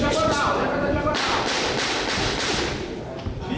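Boxing gloves landing in a quick flurry of sharp slaps, about six in a second and a half, with shouting voices around them.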